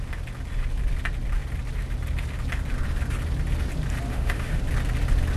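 Car-wash foam dripping and trickling off a foam-covered SUV onto the concrete driveway: a faint patter of small drips and scattered ticks over a low steady rumble.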